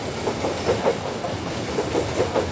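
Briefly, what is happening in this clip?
Fully loaded coal hopper wagons of a long freight train rolling past, their wheels clacking over the rail joints in a steady, repeating clickety-clack with a low rumble underneath.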